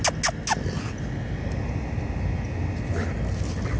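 A black Labrador puppy sniffing the grass close to the microphone: three quick, sharp sniffs in the first second, then only a low background hum of the open air.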